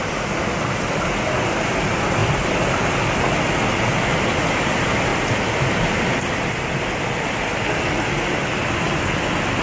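Steady rush of a rocky mountain stream pouring over a small cascade.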